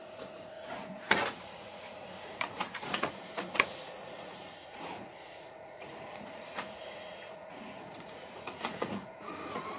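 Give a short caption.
Large-format printer at work.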